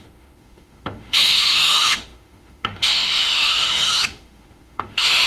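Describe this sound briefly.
Scraper plane with a fixed scraper blade being pushed along the edge of a hard maple board, scraping off fine shavings. A stroke ends just as the sound begins.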